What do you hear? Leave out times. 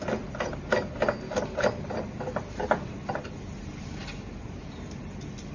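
Light metallic clicks and taps of a screwdriver turning a screw that fixes a bent metal handle holder to a bracket on a machine's side panel.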